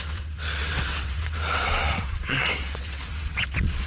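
A man breathing hard from exertion, with strained breaths and one louder grunt about two and a half seconds in.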